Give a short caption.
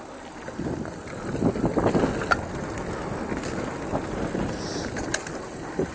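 Mountain bike riding a dirt singletrack trail: tyres rolling over the ground with rattles from the bike and a few sharp clicks.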